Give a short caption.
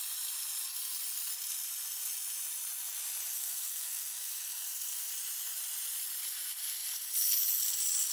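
PrimeWeld Cut60 plasma torch on a CNC table cutting quarter-inch steel plate.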